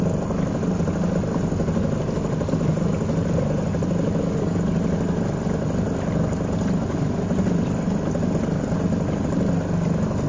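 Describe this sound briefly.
Small outboard motor on a dinghy running steadily.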